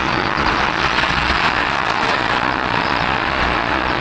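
Jet engine noise from a Boeing 787-8 rolling along the runway: a steady rushing that swells a little in the middle and eases slightly toward the end.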